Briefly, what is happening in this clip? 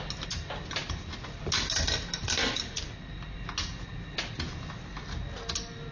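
Small metallic clicks and ticks of a T-handle hex key turning the brake-caliper bolts loose on a hub-motor wheel.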